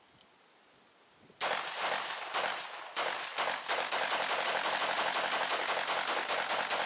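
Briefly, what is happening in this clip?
A few faint clicks.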